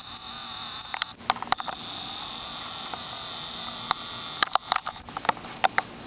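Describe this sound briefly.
Handheld camera handling: clusters of short, sharp clicks and knocks as the camera is moved and zoomed. A steady high-pitched insect drone runs underneath.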